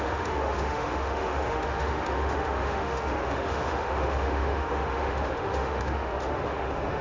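Steady low rumble of a moving vehicle heard from inside the cabin, with a few faint clicks.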